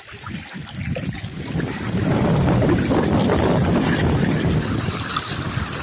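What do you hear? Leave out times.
Water lapping and slapping against the hull of a sailing canoe under way in choppy water.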